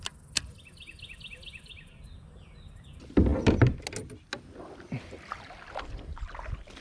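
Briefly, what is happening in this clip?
Footsteps crunching along a gravel and mud riverbank, with the knocks and rubbing of handling a fishing rod.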